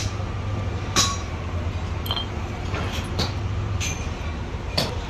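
Sharp metallic clinks, roughly one a second, as a steel seal housing from a hydraulic breaker and its rings are handled and fitted with seals, over a steady low rumble.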